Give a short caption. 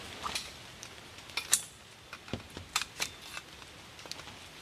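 Metal tent poles clinking and knocking together as the sections are handled and fitted: a series of sharp clinks, a couple of them ringing briefly.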